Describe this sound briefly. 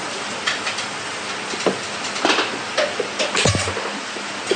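Sharp workshop bangs.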